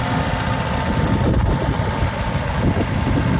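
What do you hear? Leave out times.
Jacobsen AR250 ride-on rotary mower's engine idling steadily, a constant low hum.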